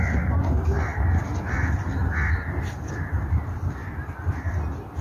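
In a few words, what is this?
crow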